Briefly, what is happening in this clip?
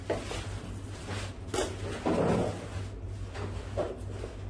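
Food handling: crinkling of a vacuum-pack plastic bag.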